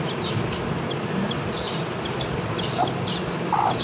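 Baby chicks peeping continuously in quick, high-pitched, downward-sliding chirps, with the mother hen giving a couple of low clucks about three seconds in and near the end.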